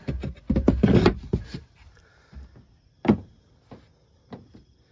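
Wooden panels of a prefab cat house knocking and scraping as a removable floor panel is handled: a quick cluster of knocks and wood rubbing on wood in the first two seconds, then one sharp knock a little past the middle and a few light taps.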